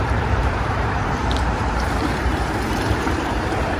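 Steady rush of a shallow stream flowing over stones, with a low rumble underneath.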